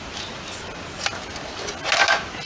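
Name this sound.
multimeter probes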